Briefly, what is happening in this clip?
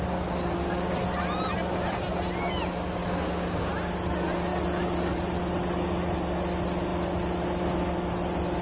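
CAT hydraulic excavator's diesel engine running steadily as the boom and bucket are worked.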